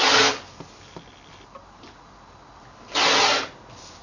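Rotary cutter rolling along an acrylic ruler through fabric folded in half and half again, on a cutting mat. Two slicing strokes about three seconds apart, each about half a second long.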